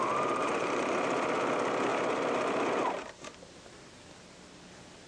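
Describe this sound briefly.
Pfaff Hobbylock serger running at speed, stitching and trimming a fabric edge, with a whine that wavers in pitch.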